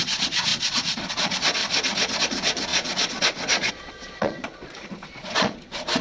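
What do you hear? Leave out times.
Body filler (putty) on a Hindustan Ambassador Mark 4's front wing being hand-sanded with a sanding block, in quick back-and-forth strokes.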